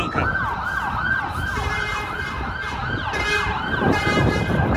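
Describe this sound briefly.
Emergency vehicle siren in its fast yelp.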